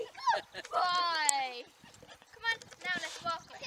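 A dog's long, high whining cry that slides down in pitch, with people laughing around it.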